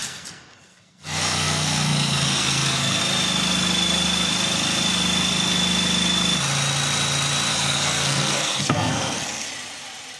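Corded jigsaw cutting a curve through a laminated wooden panel. A few knocks come first, then the saw starts about a second in and runs steadily with a high whine, its note dropping a little past the middle. Near the end it switches off and winds down.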